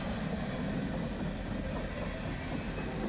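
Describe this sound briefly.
Freight cars of a manifest train rolling past close by: a loud, steady rumble of steel wheels on the rails that goes on without a break.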